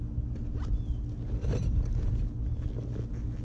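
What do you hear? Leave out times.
Steady low rumble of wind on the microphone over a constant low hum, with a few brief knocks and rustles as a canvas tool roll of tent pegs and a mallet is handled and opened.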